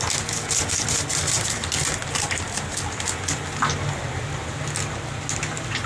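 Scattered light clicks and taps of kitchen things being handled, over a low steady hum.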